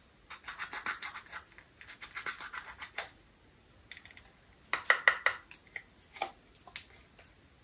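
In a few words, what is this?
slime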